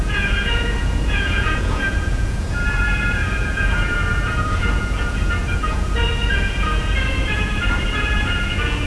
berlin, urban hospital - sleepless night
urban hospital, sleepless night, sound of a tiny radio, room neighbour's breath.
Berlin, Germany